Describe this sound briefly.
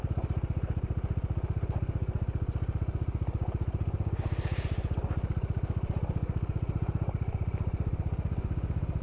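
Bajaj Dominar 400 motorcycle, a single-cylinder engine, running steadily at low speed while riding down a rough, rocky off-road track, with a continuous low rumble. One brief sharp rattle comes late on.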